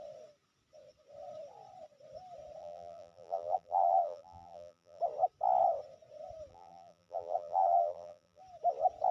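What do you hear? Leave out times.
Spotted dove (tekukur) cooing without a break in repeated coo phrases, some louder than others.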